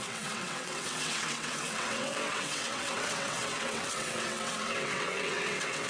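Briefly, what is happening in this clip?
Petrol brush cutter engine running under load as it trims grass, its speed rising and falling as the cutting head swings through the weeds.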